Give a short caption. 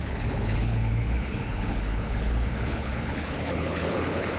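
Truck engine running steadily while driving, heard from inside the cab, with road noise.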